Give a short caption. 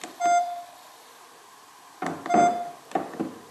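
Button clicks and key-press beeps from the keypads of two rugged feature phones, a Sonim XP3.20 Quest Pro and a Nomu T10, as their navigation keys are pressed.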